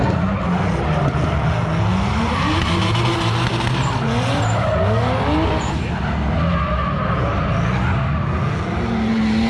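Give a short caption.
Drift car sliding sideways around a tight circle. The engine revs rise again and again while the rear tyres screech.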